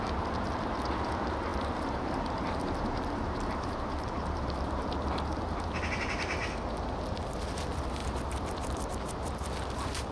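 European hedgehogs rustling, scratching and snuffling in the grass close to the microphone. Small clicks and sniffs grow busier near the end as one pushes its snout up to the lens.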